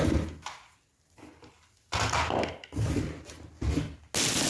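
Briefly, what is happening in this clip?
Plastic wrapping crinkling and tearing in irregular bursts with pauses as a new vacuum cleaner is unwrapped, with a few thunks of its plastic parts being handled and set down.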